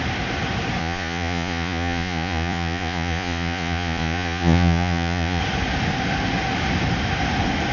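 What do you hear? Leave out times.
Steady running noise heard from inside a JR West electric commuter train's passenger car: rumble of wheels and running gear with a constant mid-pitched whine.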